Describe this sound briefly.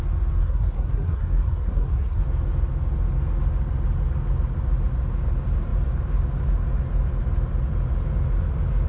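Twin Volvo Penta engines of a Sealine F43 motor cruiser running steadily under way, heard inside the helm cabin as a low, even drone.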